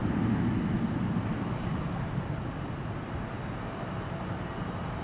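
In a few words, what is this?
jet airliner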